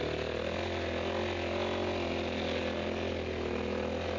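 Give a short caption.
ATV's single-cylinder four-stroke engine running while ridden along a dirt trail. Its pitch climbs and drops several times as the throttle is opened and eased off.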